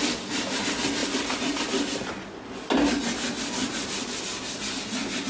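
Hands tossing and rubbing raw potato pieces with oil and spices, a steady rubbing and scraping, with one sudden loud clatter about two and a half seconds in.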